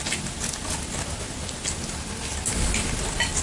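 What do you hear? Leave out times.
Kitten eating small pieces of food off a tile floor close to the microphone: a run of small irregular clicks and smacks from its chewing and licking.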